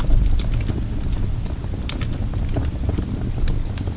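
Wood fire crackling in a fireplace: irregular sharp pops and snaps over a low, steady rumble of burning, with a stronger pop right at the start.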